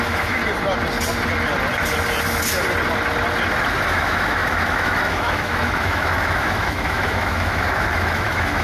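Scania truck tractor unit's diesel engine running as it moves slowly past, a steady low rumble, with two short hisses about one and two and a half seconds in.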